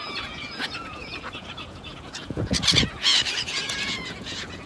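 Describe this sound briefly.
A flock of black-headed gulls calls over and over in short, high, squealing cries.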